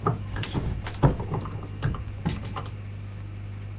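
Irregular light clicks and knocks from working a small hand arbor press to press metal solder turrets into a board, with the board and turrets being handled between presses; the loudest knock comes about a second in, and the clicks thin out after about three seconds.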